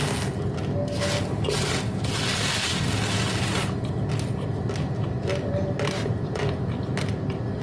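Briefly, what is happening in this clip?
Raw basmati rice: dry grains rustling as a hand stirs through them in a plastic tub.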